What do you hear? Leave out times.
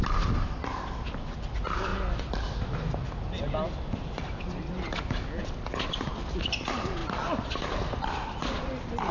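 Pickleball rally: sharp pocks of paddles striking the hollow plastic ball and the ball bouncing on the hard court, in quick irregular succession throughout, with a few brief shouts from players.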